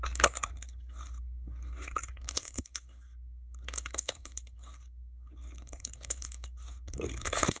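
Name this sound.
slime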